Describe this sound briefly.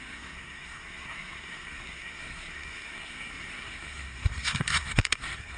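Honda motor scooter running steadily at low road speed, with wind rushing over the camera's microphone.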